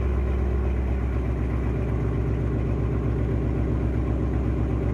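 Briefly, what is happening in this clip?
A 2015 Ford Mustang GT's 5.0-litre V8 idles steadily through catless longtube headers, a custom X-pipe and Flowmaster Outlaw mufflers after sitting overnight.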